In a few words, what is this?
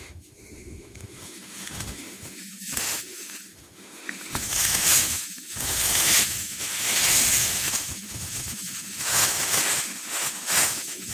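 leaf rustling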